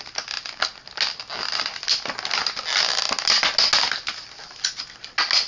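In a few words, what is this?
plastic packaging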